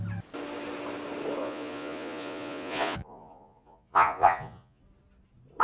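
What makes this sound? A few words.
dog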